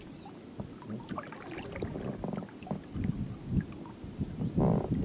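Inflatable boat being rowed: irregular water sloshing and low knocks from the oars, with two short buzzing creaks about four and a half seconds in.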